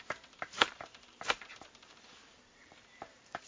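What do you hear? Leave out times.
Kitchen knives chopping garlic and fresh herbs on a wooden cutting board.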